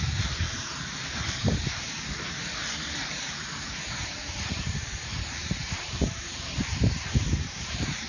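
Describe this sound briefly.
Cav-Grip 3V adhesive hissing steadily from spray wands fed by pressurized cylinders, as it is sprayed onto a roof deck and membrane.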